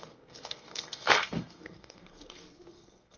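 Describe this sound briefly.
Handling noise close to the microphone: a series of knocks and rustles as a sheet of paper is moved about and held up to the camera.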